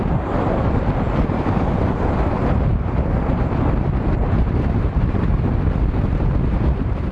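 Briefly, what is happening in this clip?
Steady wind noise on the microphone of a camera mounted on a moving pickup at highway speed, mixed with road and driving noise.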